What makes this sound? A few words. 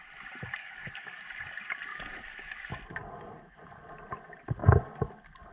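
water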